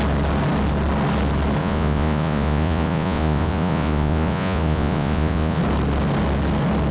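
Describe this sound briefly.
Engines of a Fairmile motor launch running steadily under way at sea: a loud, constant drone with a choppy low rumble from wind buffeting the microphone.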